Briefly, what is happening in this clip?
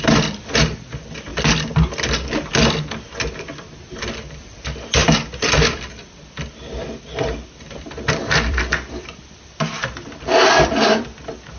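LEGO Technic buggy pushed by hand across a tabletop.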